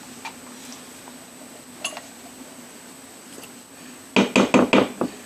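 A spoon knocking against a stainless-steel pot, about six sharp clinks in quick succession lasting about a second, near the end of a quiet stretch.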